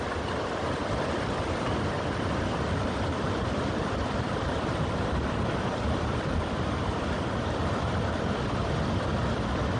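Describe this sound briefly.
Floodwater pouring over a stepped river weir and rushing down its face.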